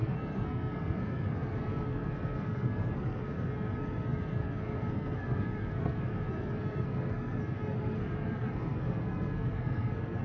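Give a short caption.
Airliner cabin noise in flight.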